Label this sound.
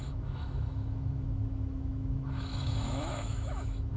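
snoring person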